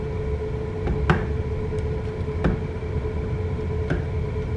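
Metal fork breaking up and stirring soft cooked ramen noodles in broth in a plastic bowl, with four light clicks of the fork against the bowl, the sharpest about a second in, over a steady hum.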